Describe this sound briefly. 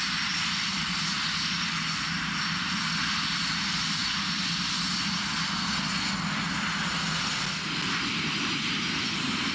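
Northrop F-5 Tiger II's twin J85 turbojets running at low power as the fighter rolls and taxis.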